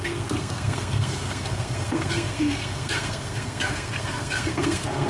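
Urad dal vadas deep-frying in hot oil: a light sizzle with scattered pops and crackles, over a steady low hum.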